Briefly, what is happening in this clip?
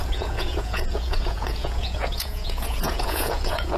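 Kitchen work sounds during cooking: irregular knocks and clinks of utensils and cookware.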